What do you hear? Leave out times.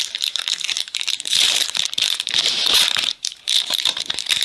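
Foil wrapper of a Topps baseball card pack being torn open and crinkled in the hands: a continuous crackling rustle, louder in a few bursts.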